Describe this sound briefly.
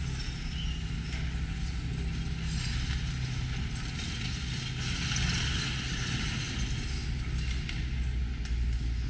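Demolition excavator's diesel engine running steadily.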